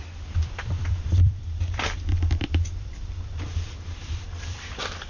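Handling and movement noise: scattered knocks and scrapes over a steady low rumble, with one loud thump about one and a half seconds in.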